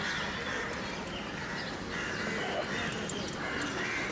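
Children's voices shouting and calling across an open football ground over a busy outdoor background, with no single sound standing out.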